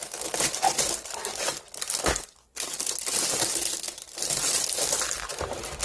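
Clear plastic wrapping on a new keyboard crinkling as the keyboard is handled and lifted out of its cardboard box. A single sharp knock comes a little over two seconds in, followed by a brief pause, then more crinkling.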